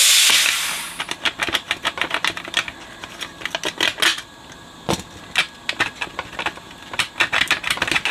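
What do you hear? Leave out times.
Irregular small clicks, taps and rattles of a metal radio chassis, its circuit board and wiring being handled and pulled about on a workbench.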